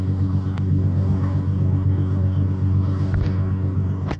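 Small boat's engine running steadily, an even low hum with a fast regular pulse; it drops in level near the end.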